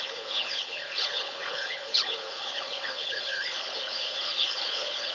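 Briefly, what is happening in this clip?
Wild birds chirping and calling in a steady chorus.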